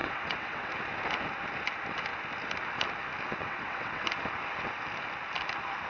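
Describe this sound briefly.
Steady rushing noise of a bicycle riding through city traffic, picked up by a handlebar-mounted camera, with irregular sharp clicks and rattles scattered through it.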